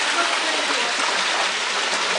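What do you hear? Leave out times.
Water cascading down an ornamental rockery into a koi pond: a steady, even rush of splashing water that does not let up.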